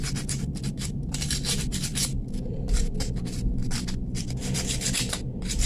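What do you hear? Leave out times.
Small hand file rubbing back and forth on the cut ends of a brass bangle in quick, short, hissing strokes with brief pauses, smoothing the edges so they are not sharp.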